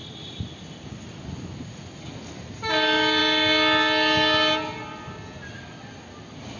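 Indian Railways locomotive horn sounding one long blast of about two seconds, starting about two and a half seconds in, as the train approaches. Under it is the faint rumble of the oncoming train.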